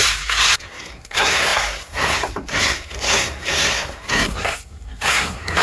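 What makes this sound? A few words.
broom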